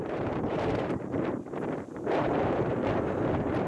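Wind buffeting the camera microphone in irregular gusts, a loud rumbling rush that surges and dips several times.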